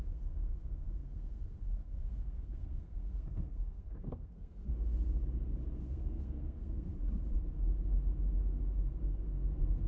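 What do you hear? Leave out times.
Car driving on a road.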